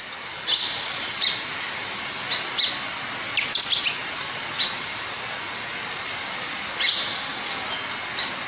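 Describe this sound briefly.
Small birds calling.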